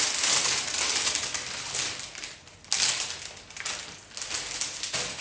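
Crinkling and rustling of wrapping being handled as cut flower stems are taken up: a dense crackle of small rustles, in two spells, the second starting abruptly about two and a half seconds in.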